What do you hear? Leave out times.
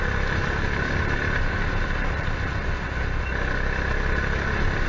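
Ken-Bar Streaker go kart's former dirt-track racing engine running at speed while the kart drives.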